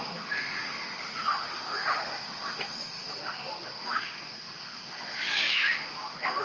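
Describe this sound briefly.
Steady high-pitched insect drone in forest.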